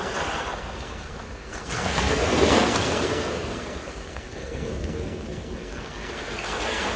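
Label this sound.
waves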